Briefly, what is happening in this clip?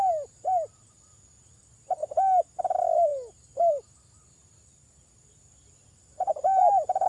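Spotted dove cooing.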